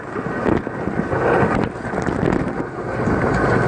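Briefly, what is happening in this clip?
A dishwasher's wash cycle heard from inside the tub through a waterproof camera: jets of water from the spray arms pelt the camera and the motherboard in a dense, uneven splashing.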